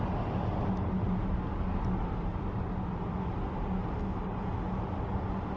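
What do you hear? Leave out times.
Car driving at steady speed, heard from inside the cabin: a continuous low rumble of road and engine noise.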